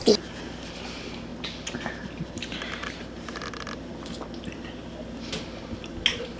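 Mouth sounds of someone drinking a thick protein shake from a bottle: swallows and wet squishing, with scattered small clicks and a louder knock near the end.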